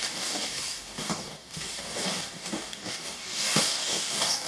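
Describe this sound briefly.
Large, heavy cardboard box being gripped and flipped upside down: cardboard scraping and rustling.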